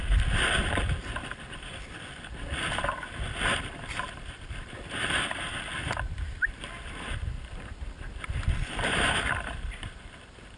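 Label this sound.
footsteps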